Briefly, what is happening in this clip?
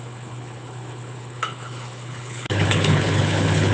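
A metal spoon and spatula clink faintly and scrape in a steel pan as ground chana dal is stirred into jaggery syrup.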